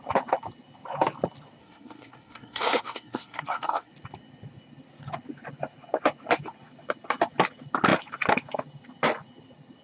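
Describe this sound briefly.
A 2015-16 Upper Deck Artifacts hockey card hobby box being torn open and its foil-wrapped packs pulled out and stacked: irregular crackling, crinkling and scraping of cardboard and wrappers, in clusters.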